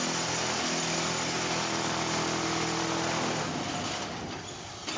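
QT4-24 concrete hollow block making machine running, a loud steady mechanical hum under dense noise that eases off after about three and a half seconds. The sound fits the machine's electric vibrators shaking the mould to compact the concrete.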